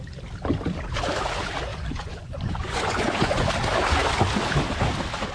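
Water splashing and churning as a small hooked mako shark thrashes at the surface against the boat's hull, with wind buffeting the microphone. The splashing grows busier about halfway through.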